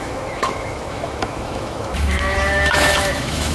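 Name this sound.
sheep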